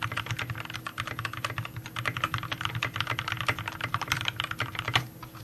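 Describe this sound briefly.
Rapid typing on a Skyloong GK61X 60% mechanical keyboard fitted with Tealios V2 linear switches, lubed with Krytox 205g0 and filmed, on 65 g TX springs, with PBT doubleshot keycaps.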